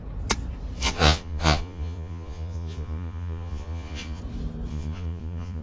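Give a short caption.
Steady low rumble of a car's cabin while driving.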